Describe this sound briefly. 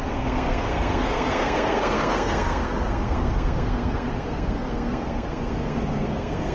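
Road traffic passing: about five vehicles go by one after another, each a whoosh that falls in pitch as it passes. Underneath runs a steady low rumble of wind buffeting a chest-mounted action-camera microphone while riding.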